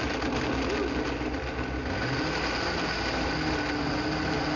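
Countertop blender running steadily, puréeing a thick butternut squash soup, its motor giving a steady whine over the churning of the contents.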